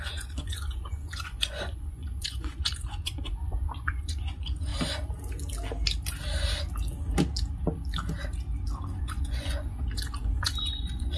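Close-up chewing and wet mouth sounds of a person eating rice and fried fish, with many small irregular clicks and squishes, partly from fingers mixing rice on a steel plate, over a faint low hum.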